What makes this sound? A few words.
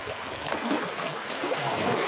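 kayak paddle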